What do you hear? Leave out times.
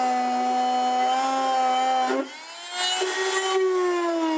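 Oscillating multi-tool buzzing as it cuts a piece out of the bottom of a baseboard molding, its pitch wavering as the blade is loaded.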